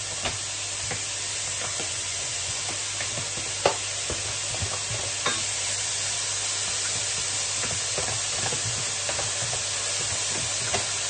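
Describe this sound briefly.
Cooking on a stove: a steady sizzling hiss.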